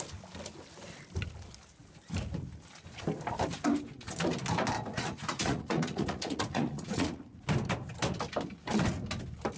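A large halibut in a landing net being hauled over a boat's gunwale and thrashing on the deck: a dense run of irregular thumps, slaps and knocks, starting about two seconds in.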